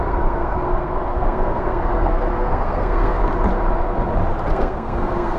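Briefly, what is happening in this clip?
Riding noise from an e-bike: wind buffeting the microphone and tyres running on concrete, with a steady whine from the bike's hub motor.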